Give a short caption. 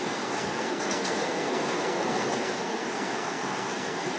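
New York City subway train running fast through a tunnel, heard from the open gangway between two cars: a loud, steady rush of steel wheels on rails with rattling clatter and a few brief high-pitched wheel squeals.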